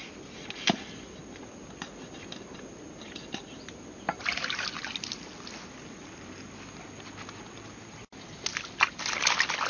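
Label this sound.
water splashing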